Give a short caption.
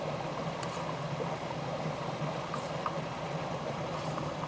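Steady rushing and burbling of a stream, with scattered sharp clicks over it.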